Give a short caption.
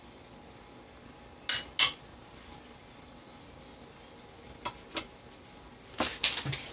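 Intermittent clinks and knocks of a metal spoon against a bowl and a plate being handled on a kitchen counter.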